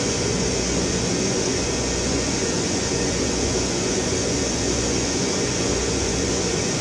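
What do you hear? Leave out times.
Steady low rumble and airy ventilation hiss of a Metro-North M7 electric railcar, heard from inside its restroom.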